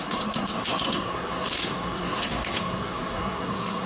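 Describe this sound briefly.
Slices of raw red onion being pushed apart into rings by hand: clusters of small crisp snapping clicks as the layers break away from each other, coming in several short runs with pauses between.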